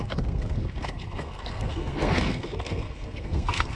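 Water splashing and rushing against a small sailboat's hull under sail, with wind buffeting the microphone held at the waterline; a louder wash of water comes about two seconds in.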